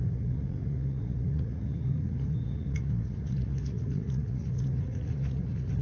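A steady low hum runs throughout, with faint light ticks and scrapes as a lime is squeezed over a ceramic bowl and a wooden stick stirs thick besan paste in it.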